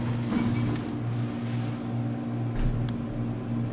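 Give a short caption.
Steady low electrical hum inside a hydraulic passenger elevator cab.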